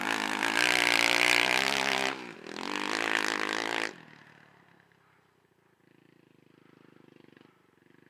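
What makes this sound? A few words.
ATV engine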